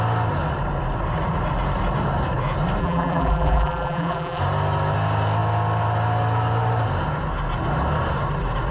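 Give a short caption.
Dirt-track stock car engine heard from inside the cockpit, running hard at racing speed.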